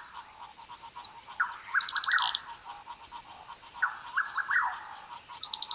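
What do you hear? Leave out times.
Forest animal chorus.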